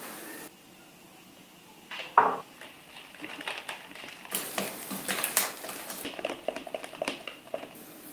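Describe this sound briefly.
Kitchenware clinking: a handful of separate sharp knocks of containers against a bowl as ingredients go in.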